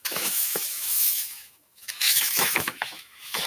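Rustling and handling of a paper picture book as it is moved and lowered, in two stretches of about a second and a half each, with a few soft knocks.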